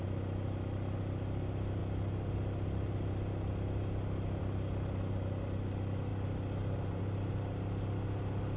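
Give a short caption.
Motorcycle engine heard from on board while riding, breathing through a stock muffler fitted with an Akrapovic header. It is a steady low drone at a fairly even pitch, with only slight changes in engine speed.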